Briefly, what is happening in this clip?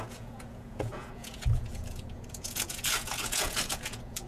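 Trading-card pack handled on a table: a few light taps and knocks.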